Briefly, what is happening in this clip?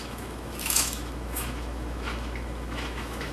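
A man biting into and chewing a tortilla chip heaped with chunky salsa.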